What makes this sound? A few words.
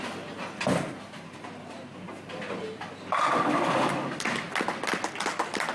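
bowling pins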